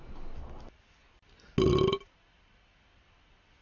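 A person's single short throaty vocal sound, about half a second long with a steady pitch, about halfway through.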